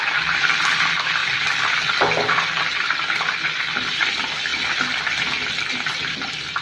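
Washed curry leaves sizzling and spattering in hot sesame oil in a clay pot, the water on them flashing off. The sizzle is loud at first and slowly dies down.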